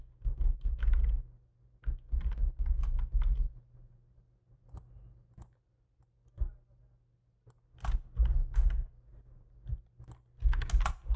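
Computer keyboard being typed on in several bursts of rapid key clicks, with pauses of a few seconds between bursts.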